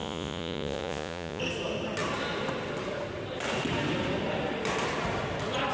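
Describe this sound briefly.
Badminton rackets striking shuttlecocks: sharp, irregular hits from several courts, echoing in a large hall, with people's voices in the background.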